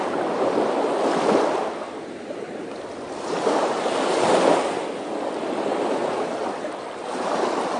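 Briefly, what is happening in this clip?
Small sea waves breaking and washing up a sandy beach.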